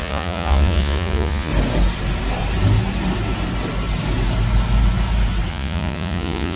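High-pressure water spray from a self-serve car wash wand hitting a car's wheel and tyre, over a steady low hum.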